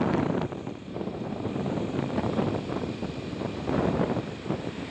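A motor scooter riding along the road, its engine and road noise under wind buffeting the microphone.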